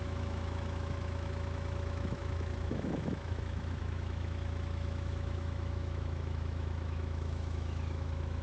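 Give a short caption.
CAT 303.5E mini excavator's diesel engine idling with a steady, even hum, with a few brief knocks.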